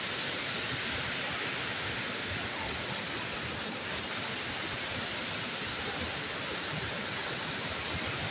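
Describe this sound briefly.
White Nile rapids: fast white water rushing over and around rocks, a steady, unbroken rushing noise.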